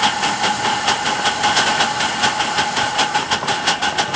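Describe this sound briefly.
Steam locomotive running along the track, heard close to its wheels and cylinders: a fast, even clatter under hissing steam.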